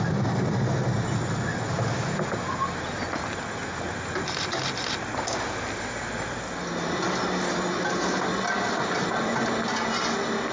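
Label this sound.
steam locomotive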